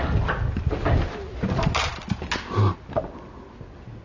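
Dry grass and weeds rustling and crackling as someone pushes through them on foot, in quick irregular snaps that thin out near the end.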